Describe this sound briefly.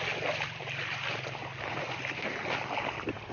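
River water running and splashing, an uneven rushing noise that rises and falls.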